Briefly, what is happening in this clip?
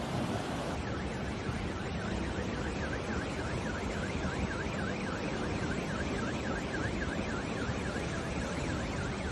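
Floodwater rushing in a fast muddy torrent, a steady churning noise.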